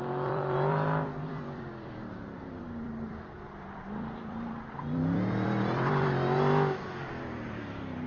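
Ford Shelby GT500's supercharged V8 accelerating hard twice through the autocross course, the engine pitch climbing in each surge, then falling away as the throttle lifts between them and near the end.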